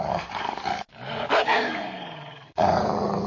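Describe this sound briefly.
A puppy growling continuously while play-fighting with a cat.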